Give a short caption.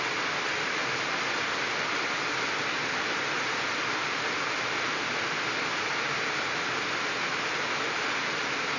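Steady, even rushing noise with no change in level or pitch, like air or hiss.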